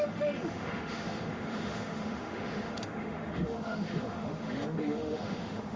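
Indistinct voices at a distance over a steady low hum, as heard from inside an idling patrol car.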